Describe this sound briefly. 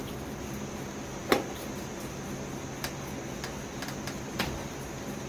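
Steady insect chirring, with several sharp knocks and clunks: milk bottles knocking in the wooden bottle rack as whitetail fawns butt and pull at them.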